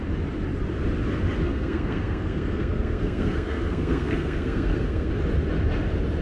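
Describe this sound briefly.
Steady outdoor city ambience: a continuous low rumble with no distinct events standing out.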